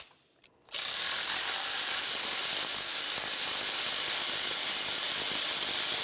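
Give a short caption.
Power ratchet spinning out the throttle body's four 13 mm mounting bolts.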